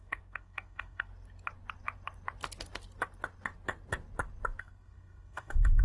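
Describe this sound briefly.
Close-miked tongue clicking.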